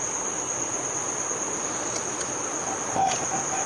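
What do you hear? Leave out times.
Scissors cutting through embroidered fabric set with small stones: quiet snipping.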